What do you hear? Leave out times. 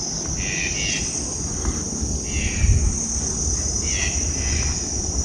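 Steady high-pitched insect trill, typical of crickets.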